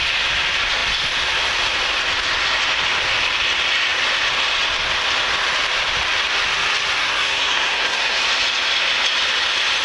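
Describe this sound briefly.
Case IH Quadtrac 620 tracked tractor running loud and steady, pulling a cultivator and roller.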